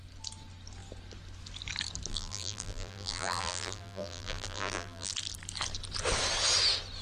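Wet mouth and tongue sounds of ASMR ear licking: scattered smacking clicks, with two longer wet bursts about three and six seconds in.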